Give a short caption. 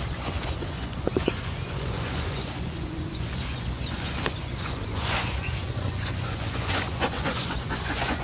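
Outdoor field ambience: a steady high-pitched hiss with a low wind rumble and faint rustles of dogs moving through grass.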